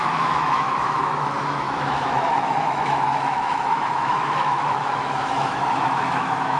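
A pack of Ministox stock cars racing around an oval, their small engines running hard together with tyres skidding and scrubbing through the bends.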